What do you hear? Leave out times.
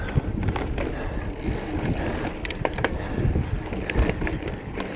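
Mountain bike riding fast down a dirt singletrack: knobby tyres rumbling over dirt and loose gravel, with wind buffeting the camera microphone.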